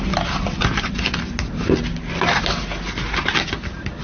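Scored cardstock being folded and creased with a bone folder: faint, irregular paper crackles and rubs, with a couple of sharper taps, one about two seconds in and one near the end.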